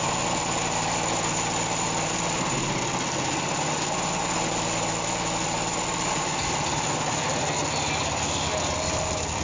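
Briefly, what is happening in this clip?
Small single-cylinder go-kart engine running steadily.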